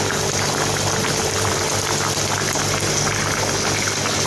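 Pot of meat and vegetable broth boiling hard on a gas stove: a steady bubbling with many small pops.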